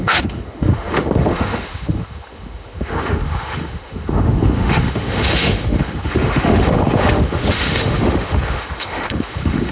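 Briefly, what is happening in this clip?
Wind buffeting the microphone over water washing against a small wooden fishing boat.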